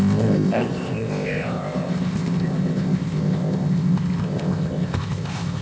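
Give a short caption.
Mercury outboard motor on a bass boat.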